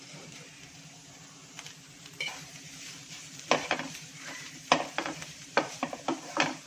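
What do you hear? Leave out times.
Wooden spatula stirring and scraping boiled boneless chicken pieces with fried onions in a non-stick pan, over a light sizzle.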